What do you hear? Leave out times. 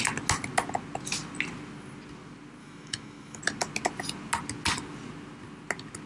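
Computer keyboard typing in two short irregular runs of key clicks.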